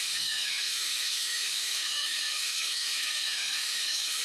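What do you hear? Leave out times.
Lego Mindstorms NXT geared servo motors whining as they drive a Lego Technic truck, a high whine that wavers in pitch.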